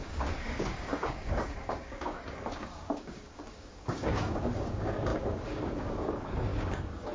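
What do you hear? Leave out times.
Station platform noise with the train standing at the platform: a run of short knocks and clatter over a low rumble.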